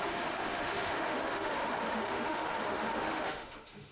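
1966 Diamond T semi truck's engine going, loud and steady, then stopping abruptly about three and a half seconds in.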